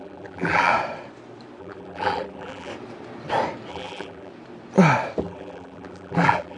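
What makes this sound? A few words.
breathing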